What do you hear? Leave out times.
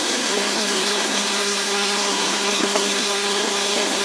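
Steady hum and hiss of background room noise.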